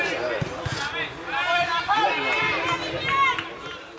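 Several people talking and calling out over one another, with a few brief low thuds about two-thirds of a second in.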